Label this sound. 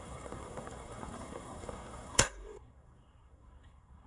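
boiling pot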